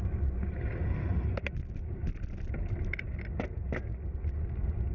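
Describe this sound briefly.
Wind buffeting the microphone of a moving bicycle, a steady low rumble, with road noise and scattered clicks and rattles from the bike.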